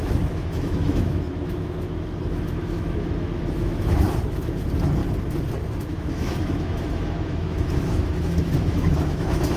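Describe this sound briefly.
Mercedes-Benz Citaro C2 Hybrid city bus's diesel engine idling while standing at a stop.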